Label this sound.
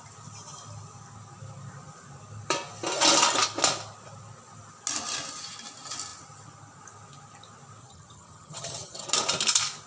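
cookware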